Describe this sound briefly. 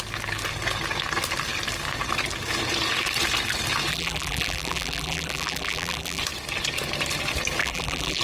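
Eggs sizzling as they fry in hot oil and chopped garlic in a steel wok.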